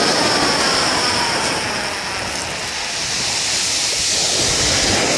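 Fishing reel paying out line during a beach cast: a thin whining tone that falls steadily in pitch over the first three seconds as the cast slows in flight, over a steady hiss of surf and wind.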